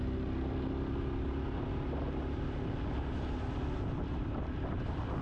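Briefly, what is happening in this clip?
Honda Super Cub C125's small single-cylinder four-stroke engine and exhaust running under way, its pitch rising and falling as the speed changes, with wind on the microphone.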